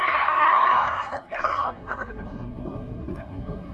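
A person's loud shout or scream lasting about a second and a half, followed by a shorter cry that falls in pitch. After that a low rumble continues underneath.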